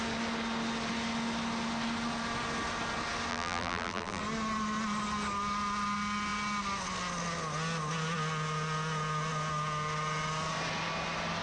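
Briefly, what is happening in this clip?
Yamaha KT100 two-stroke kart engine with can muffler running at high revs.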